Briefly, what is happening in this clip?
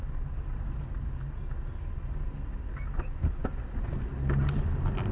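A car driving, heard as a steady low engine and road rumble with a couple of sharp clicks.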